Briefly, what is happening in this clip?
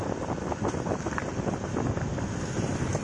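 Wind blowing across the microphone over the steady road and engine noise of a vehicle driving along the road.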